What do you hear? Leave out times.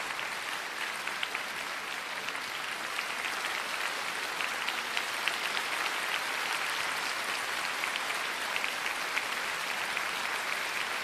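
Concert hall audience applauding steadily, a dense even clatter of many hands clapping.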